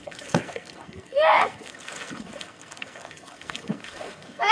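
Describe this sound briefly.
Pool water splashing and sloshing against an inflatable water-walking ball as it rocks and rolls on the surface, with small knocks on the plastic.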